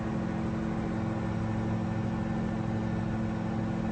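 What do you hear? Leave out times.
Magni M24 Orion gyroplane's Rotax flat-four engine running at takeoff power through the takeoff roll and climb-out, a loud steady drone.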